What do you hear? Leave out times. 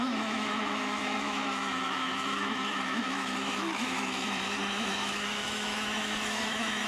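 Nitro engines of 1/8-scale radio-controlled racing hydroplanes running flat out, a steady high-pitched buzzing drone with small rises and falls in pitch.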